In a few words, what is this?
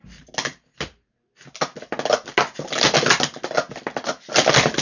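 stacking cups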